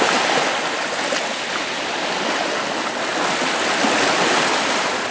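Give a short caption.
Small waves breaking and washing up a shelly, sandy beach.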